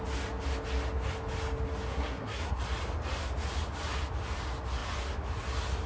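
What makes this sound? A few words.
rubbing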